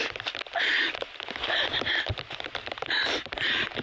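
A person panting hard while on the move, about six gasping breaths over a few seconds, with rustling, footfalls and handling knocks from the camera being carried.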